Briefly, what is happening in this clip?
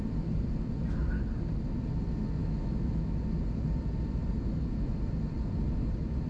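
Airbus A320 cabin noise while taxiing: a steady low rumble from the idling engines and airframe, with a thin steady whine above it.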